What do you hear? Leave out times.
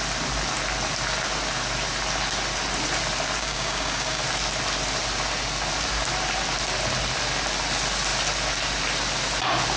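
Battered taro root slices deep-frying in hot oil in a kadai: a steady sizzle with small crackles.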